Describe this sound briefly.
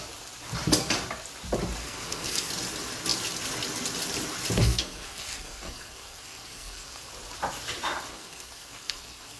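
Food sizzling steadily and faintly in hot pans on the stove. Scattered clatter of dishes and utensils comes through.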